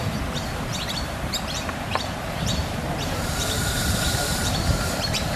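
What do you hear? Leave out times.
Ride-on miniature live-steam locomotive, a model of NSWGR Standard Goods class 5108, running with a driver aboard: a run of short sharp ticks over a steady low rumble.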